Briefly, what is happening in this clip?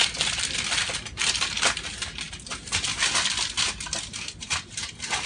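Heavy-duty aluminum foil crinkling and crackling in irregular handfuls as it is pressed and shaped by hand into a cast iron pot.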